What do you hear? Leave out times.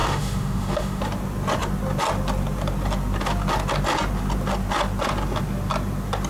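Glossy sheet covering a thick cut-out paper fish crinkling and crackling as fingers press and smooth it down: scattered, irregular sharp clicks over a steady low hum.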